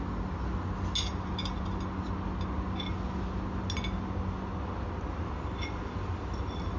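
Metal fork and spoon clinking and scraping against a plate as a child cuts and picks at fried chicken: a dozen or so short ringing clinks, irregular, with a small cluster near the end. Under them runs a steady low background rumble.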